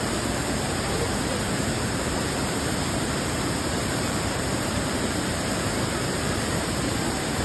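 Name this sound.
waterfall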